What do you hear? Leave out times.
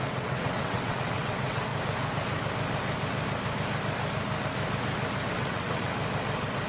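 Radial aircraft engine on a trailer-mounted test stand, running at a steady speed with its propeller turning: a loud, even engine note with a rapid firing pulse.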